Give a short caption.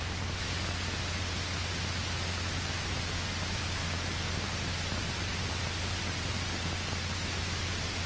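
Robinson R22 helicopter in steady flight, heard through wind blowing over an exposed arm-mounted GoPro: loud, even wind rush over a constant low drone from the rotor and engine.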